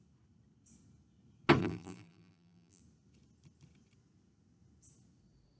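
A single sharp knock about two seconds in, ringing briefly, over a faint low background with short high-pitched sounds repeating about once a second and a few faint ticks.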